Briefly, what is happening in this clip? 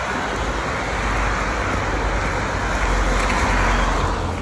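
A car passing on the road.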